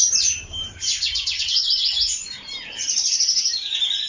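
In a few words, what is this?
swallow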